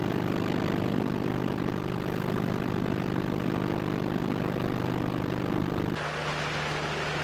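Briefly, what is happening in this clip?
Scrap recycling plant machinery running: a steady, loud industrial hum with several steady tones.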